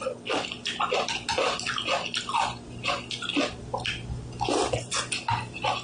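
Close-up mouth sounds of eating noodle soup: soft, irregular chewing and wet smacking, with a longer slurp of noodles near the end.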